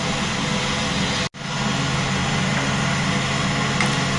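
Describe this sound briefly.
Gas stove burner running on high flame under a pan of milk: a steady rushing noise with a low hum.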